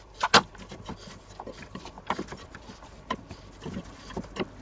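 Kitchen clatter of light knocks and clicks as carrot sticks are laid into a clay roasting pot and a spatula is put down on a wooden cutting board. The loudest is a quick double knock about half a second in, with a few softer ones later.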